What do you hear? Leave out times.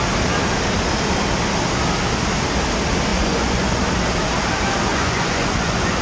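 Steady rush of falling and splashing water mixed with crowd noise in an indoor water park.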